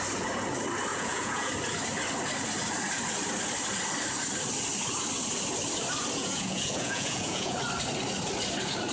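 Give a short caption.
Garlic colour sorter and its feed conveyor running: a steady, loud machine din with a constant hum and a hiss, as garlic rattles through the line.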